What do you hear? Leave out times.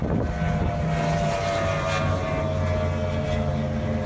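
Outboard motor of a speedboat running flat out on the water.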